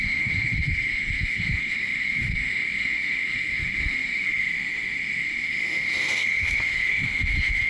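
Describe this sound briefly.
A steady, high-pitched chorus of insects trilling.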